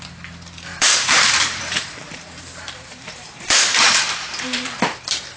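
Biathlon rifle fired twice, about two and a half seconds apart; each sharp shot is followed by a quick run of echoing cracks. Two fainter clicks come near the end.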